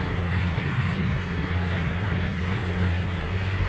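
A pontoon boat's motor running steadily at low speed, a low hum, under an even hiss of water.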